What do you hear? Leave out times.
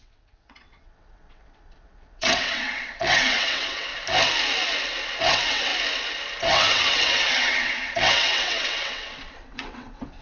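Drill press boring a row of holes in an aluminium flat bar: about six drillings in quick succession, each starting sharply with a falling whine as the bit bites.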